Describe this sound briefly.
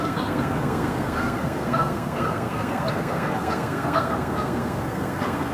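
A flock of geese calling, with many short honks scattered throughout, over a low steady rumble.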